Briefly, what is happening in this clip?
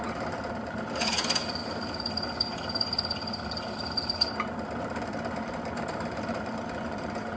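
A few handling clicks.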